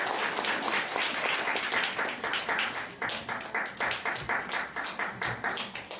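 Audience applauding. The dense clapping thins out into scattered single claps over the second half and dies down near the end.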